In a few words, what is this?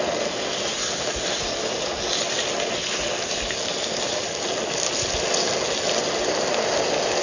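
sizzling food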